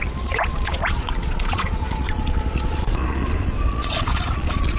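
A few short rising chirps, then about four seconds in a brief splash as a fishing line is jerked out of the pond water to strike a bite on the float.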